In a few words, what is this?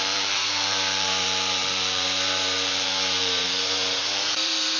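power tool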